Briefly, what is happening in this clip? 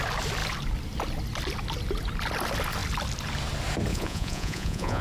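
A hooked fish is landed beside a kayak: water splashing and thrashing, with knocks against the hull as it is netted.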